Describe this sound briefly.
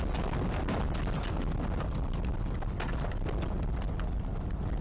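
Tornado wind buffeting a microphone: a loud, continuous low rumble and rush, broken by many sharp cracks and knocks.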